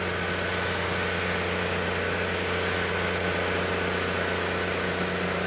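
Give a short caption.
Steady drone of an engine running at idle, with a low hum under it.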